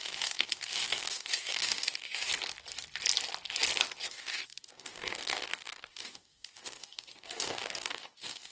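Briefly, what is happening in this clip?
Clear slime packed with large iridescent flakes being kneaded and squeezed by hand, giving a dense crinkling crackle.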